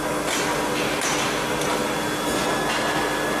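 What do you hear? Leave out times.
Forge-shop machinery running with a steady hum, broken by sharp metal clanks.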